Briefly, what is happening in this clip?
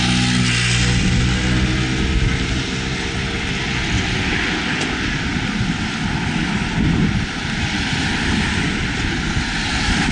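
Street traffic: vehicles passing one after another with rising and falling whooshes.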